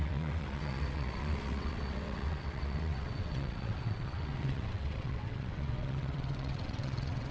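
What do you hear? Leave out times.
City street traffic: a steady low rumble of passing cars and buses.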